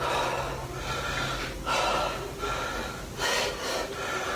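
A man's faint, sharp exhalations, three of them about a second and a half apart, breathing hard with the effort of single-arm kettlebell rows.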